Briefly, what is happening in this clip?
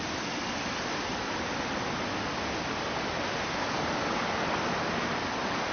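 Steady rushing hiss of outdoor background noise, growing slowly louder.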